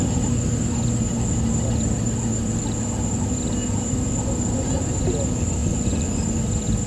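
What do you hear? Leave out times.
Insects trilling in the bush, a steady high-pitched drone over a low, even rumble.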